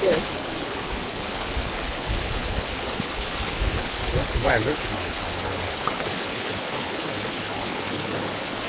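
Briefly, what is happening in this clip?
Crickets trilling.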